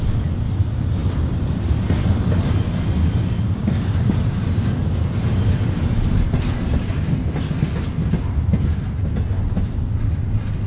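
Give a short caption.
Train rolling past on the rails: a steady heavy rumble with scattered clicks and clatter from the wheels on the track.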